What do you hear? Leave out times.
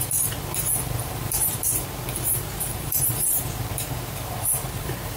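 Knitting needles clicking faintly as stitches are knitted along a row.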